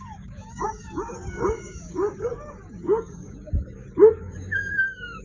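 Shelter dogs barking and yelping, short barks coming about every half second, with a drawn-out whine falling in pitch near the end.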